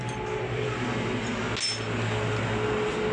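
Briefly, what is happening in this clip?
Metal tools and a diesel fuel injector clinking as they are handled.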